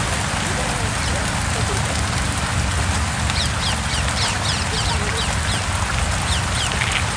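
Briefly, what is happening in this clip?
Steady hiss and patter of light rain falling.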